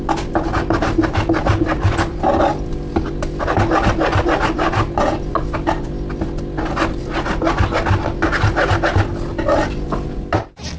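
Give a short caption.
Kitchen knife cutting raw chicken breast on a cutting board: soft rubbing and scraping with sharp knocks of the blade on the board now and then, over a faint steady hum.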